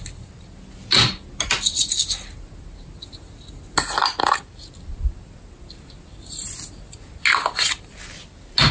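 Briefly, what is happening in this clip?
Scattered sharp clicks and taps of small plastic sequin containers being handled, with a few brief rustling shakes as sequins are tipped into a glass dish of slime ingredients.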